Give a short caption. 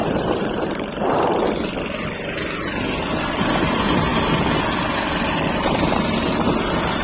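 A small fishing boat's engine running steadily under way, with water rushing and splashing along the hull in repeated surges.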